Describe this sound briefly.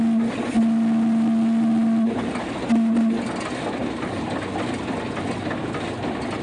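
Rumely steam traction engine's whistle blowing.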